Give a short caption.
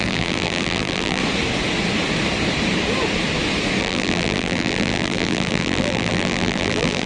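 Cold lahar flood, a torrent of muddy volcanic floodwater, rushing steadily down a river channel as an even, unbroken noise.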